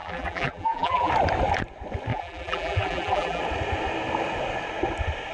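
Muffled water noise heard through a GoPro held under the surface of a swimming pool as swimmers move past it. It drops off abruptly about one and a half seconds in, then carries on steadily.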